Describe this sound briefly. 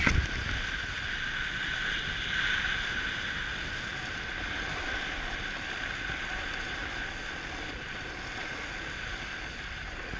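Skiing or snowboarding down groomed packed snow: a steady hiss of edges sliding and carving over the corduroy, with wind on the camera microphone. Several sharp scrapes or knocks break through.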